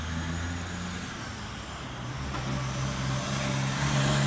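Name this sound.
motorcycle engine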